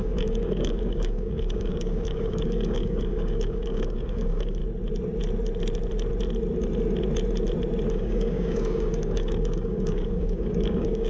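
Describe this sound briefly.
Steady wind rush on the microphone of a camera riding on a road bicycle at about 35 km/h, with tyre and road noise from the asphalt underneath and a faint scattered crackle.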